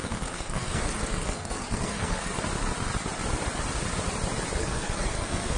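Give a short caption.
Festival fireworks (vedikkettu) going off at ground level.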